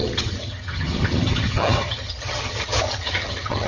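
Meatballs sizzling in a frying pan as a steady crackling hiss, with a few knocks and clatters of kitchen things being handled; the loudest comes about two seconds in.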